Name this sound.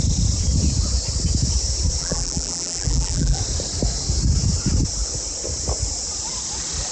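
insects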